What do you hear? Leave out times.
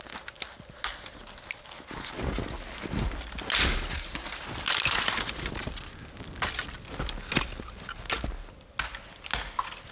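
Wood being chopped.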